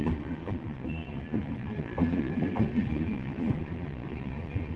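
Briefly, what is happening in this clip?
Passenger coaches of a departing express train rolling past close by, with a steady rumble of wheels on rail and irregular clacks over the rail joints. A few brief high wheel squeals come through.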